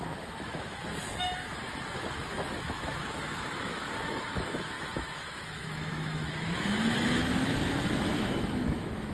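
Fire engine's diesel engine running and revving as the truck pulls away and drives past. Its note rises in pitch and grows loudest about two-thirds of the way through, then drops and fades.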